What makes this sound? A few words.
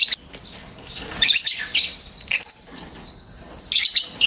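lovebird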